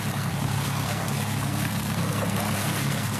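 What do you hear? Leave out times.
Small fishing boat's engine running steadily under way, with water rushing and splashing along the hull.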